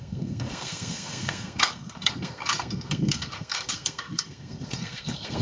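Scattered light knocks and clicks as a scoped rifle is handled and set down on a wooden recoil sled on a concrete shooting bench, with a short hiss early on.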